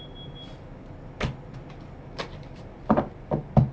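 A few sharp taps and knocks on a tabletop, about five in the last three seconds, the last one the loudest: tarot cards and a hand being set down on the reading table.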